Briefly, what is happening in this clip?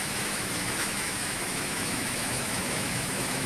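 Steady rain falling on a wet paved street and its puddles, an even hiss with no breaks.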